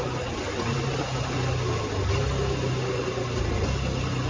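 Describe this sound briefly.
Suzuki Bandit 600's inline-four engine running, its note shifting a few times, with wind rushing over the microphone.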